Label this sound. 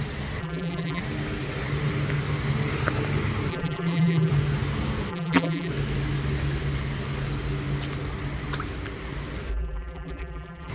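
vehicle engine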